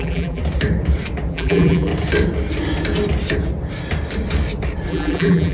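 Small scattered clicks and taps of a leak-detector bottle's wire dauber being dabbed against a gas connector's brass flare fitting, with a sharper click about a second in and a few more near the end.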